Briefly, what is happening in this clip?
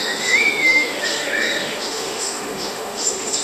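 Countryside ambience: small birds chirping and calling over a steady background hiss.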